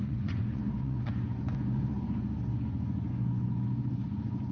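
A steady low motor hum, even in pitch, with a few faint swipes of a duster wiping a chalkboard.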